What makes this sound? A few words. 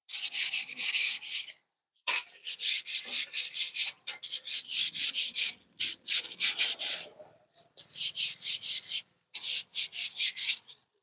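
hand sanding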